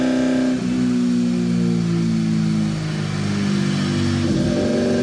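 Toyota AE86 Corolla's 4A-GE 20-valve four-cylinder running on a chassis dyno, held at a steady speed. Its pitch drops about a second in and climbs again near the end.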